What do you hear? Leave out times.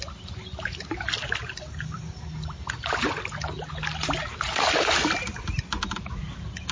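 A hooked tench thrashing at the water surface during the fight, making several short splashes.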